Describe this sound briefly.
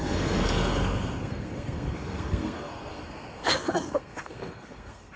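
A motor vehicle passing close by on the road.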